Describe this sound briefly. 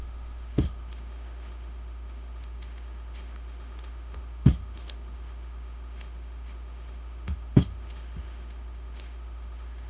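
Trading cards and packs being handled on a tabletop.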